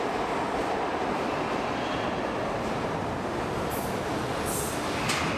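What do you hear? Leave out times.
Budd R32 subway cars running through an underground station, a steady loud rumble of wheels on rail.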